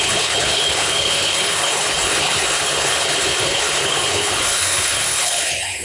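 Electric hand mixer running at a steady speed with a high motor whine, its beaters whisking egg whites to a foam in a glass bowl. It winds down and stops about five and a half seconds in.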